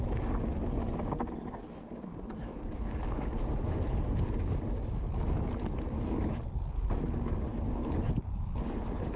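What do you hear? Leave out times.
Mountain bike rolling fast down a dry dirt trail: tyres rumbling over the packed dirt and gravel and the bike rattling over bumps, mixed with wind on the camera microphone.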